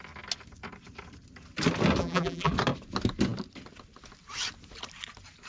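Irregular knocks and thumps, with a louder run of thumps between about one and a half and three seconds in.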